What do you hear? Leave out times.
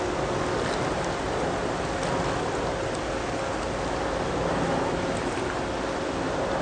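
Steady drone of boat engines across harbour water, with a faint steady hum under a wash of wind and water noise.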